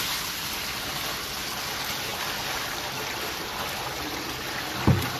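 Warm water poured in a steady stream into a jet ski's fiberglass hull, splashing and gushing onto the foamy degreaser-covered floor. A single thump about five seconds in.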